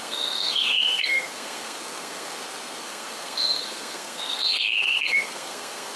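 A songbird singing two phrases, each a thin high whistle followed by a quick warble falling in pitch, over a faint steady forest hiss.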